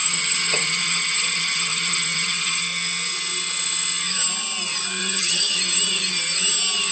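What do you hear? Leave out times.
Brushless motors of a quadcopter spinning with no propellers fitted, giving a high electric whine.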